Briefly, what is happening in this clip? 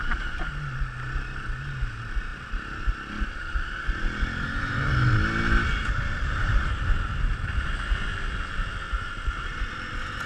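Single-cylinder dual-sport motorcycle ridden hard on a dirt track, its engine revving up and easing off again and again as the rider accelerates and shifts, with rattles from the bike over the rough ground. A single sharp knock.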